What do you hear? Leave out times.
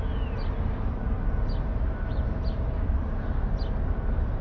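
Distant heavy-vehicle and machinery rumble.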